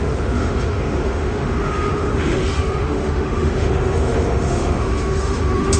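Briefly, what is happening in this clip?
Commuter electric train heard from inside the passenger car while running: a steady low rumble with a steady hum, and a faint whine that falls slowly in pitch.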